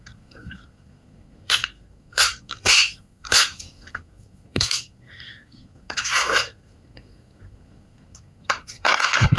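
Sharp metal clicks and clacks of a full-metal KJ Works KP02 Sig Sauer P229 gas airsoft pistol being handled, its slide and magazine worked by hand: a few single clicks spaced about half a second to a second apart, a brief scrape, then a quicker run of clicks near the end.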